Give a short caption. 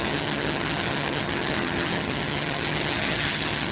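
Wind buffeting the microphone over a steady rush of ocean surf.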